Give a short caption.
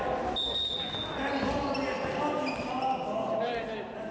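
Handball bouncing on a sports-hall floor amid shouting voices, echoing in the hall.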